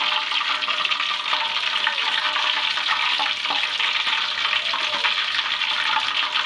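Hot cooking oil crackling and sizzling steadily in an aluminium wok, with leftover bits of coriander-spiced chicken still frying in it. The crackle is what the cook waits to die away before the next chicken pieces go in.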